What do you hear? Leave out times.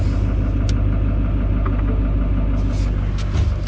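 Truck engine running at low speed, a steady low rumble heard from inside the cab.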